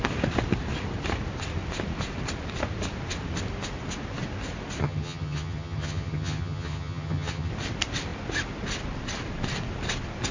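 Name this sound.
playing cards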